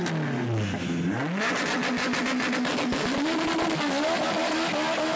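Drag-racing car engines revving up and down at the starting line, then one car launching at full throttle about one and a half seconds in, its engine climbing in pitch with a brief dip in between as it accelerates away, the note falling off near the end.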